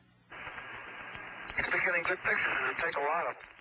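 Crew radio transmission from the Apollo 9 mission. Radio hiss opens about half a second in, and a man's voice comes through it, thin and narrow like a radio, for about two seconds before it cuts off near the end.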